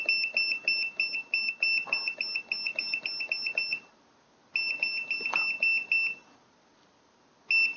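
KMOON KKM828 handheld oscilloscope-multimeter giving a short high key beep at each button press as its trigger level is stepped: a rapid run of beeps, about four or five a second, that breaks off a little after halfway, resumes for about a second and a half, and ends with a single beep near the end.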